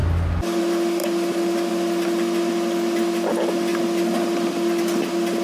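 Small scattered clicks and taps of metal tweezers and a cardboard egg crate being handled in a plastic bowl, over a steady humming tone that comes in about half a second in.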